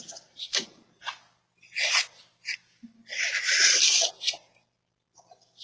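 Felt-tip permanent marker drawing on paper: a run of short scratchy strokes, with a sharp tap a little under a second in and one longer stroke of about a second just past the middle.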